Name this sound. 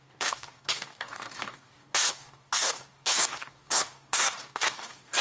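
knife cutting paper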